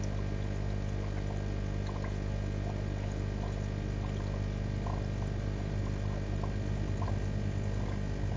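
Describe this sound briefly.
Aquarium water bubbling and trickling over a steady low hum of the filter pump, with faint small clicks throughout.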